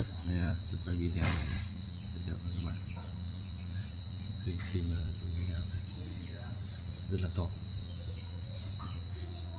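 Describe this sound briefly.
Insects singing: one steady, high-pitched unbroken drone, with a faint steady low hum beneath it.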